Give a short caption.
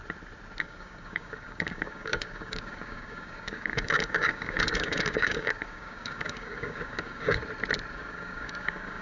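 Yamaha 660 single-cylinder dual-sport motorcycle riding over a rough gravel track, heard from a camera mounted on the bike.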